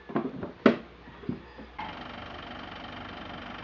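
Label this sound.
toolbox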